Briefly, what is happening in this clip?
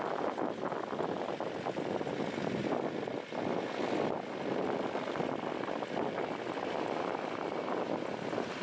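Farm tractor's diesel engine running steadily under load while it pulls a rotary tiller through flooded rice-paddy mud.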